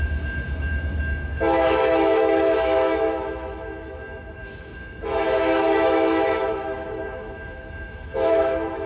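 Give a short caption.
CSX GP38-3 diesel locomotive's air horn sounding the grade-crossing signal as it approaches: two long blasts, a short one and a final long one, over the low rumble of the moving train.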